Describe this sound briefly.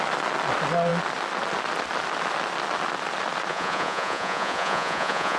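Heavy rain falling steadily in a downpour, an even hiss that does not let up.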